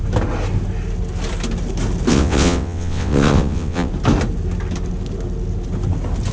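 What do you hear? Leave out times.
Junk being shifted around in a pickup truck bed: several irregular knocks and scrapes of plastic and metal items being pushed aside, over a steady low hum.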